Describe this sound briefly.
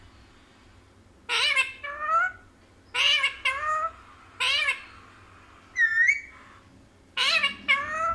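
Rose-ringed parakeet calling in short, arched, nasal notes, mostly in pairs with pauses between, somewhat meow-like.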